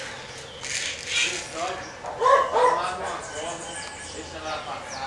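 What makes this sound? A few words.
dog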